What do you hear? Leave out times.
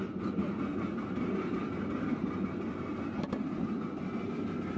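Ride-on live-steam miniature train running along the track: a steady rumble and clatter of wheels on rail.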